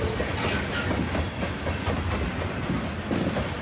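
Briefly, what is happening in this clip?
Loaded coal hopper cars rolling past close by: a loud, steady rumble of steel wheels on rail, with the clickety-clack of wheels over rail joints.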